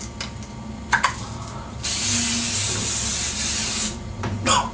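Aerosol hairspray can spraying in one steady hiss of about two seconds, a couple of seconds in, with a few short handling clicks before and after.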